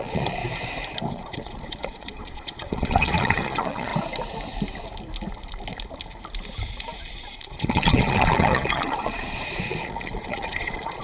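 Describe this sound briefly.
Scuba diver breathing through a regulator underwater.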